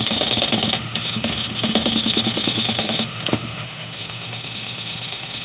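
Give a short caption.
A spoon and spatula stirring and scraping liquid soap colorant in small cups.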